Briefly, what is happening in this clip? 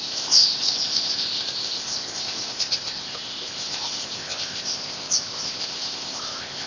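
Small birds chirping.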